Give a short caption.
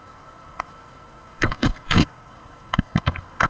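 Typing on a computer keyboard: three short runs of keystrokes with pauses between them.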